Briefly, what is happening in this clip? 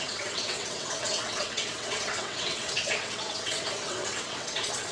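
Small garden water feature: water spilling from clay pots into a shallow pool, a steady trickle and splash dotted with many small drips.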